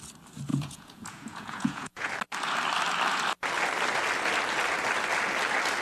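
Many people applauding in a large hall. The clapping is thin at first, swells about one and a half seconds in, and then stays steady.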